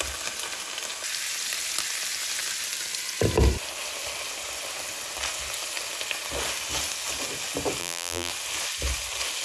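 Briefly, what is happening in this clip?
Food frying in a pan, an even sizzle with a utensil stirring and knocking against the pan now and then.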